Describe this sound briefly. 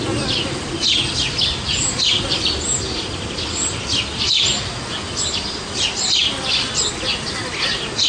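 Outdoor ambience of short, high chirps repeating irregularly, over a faint steady high buzz.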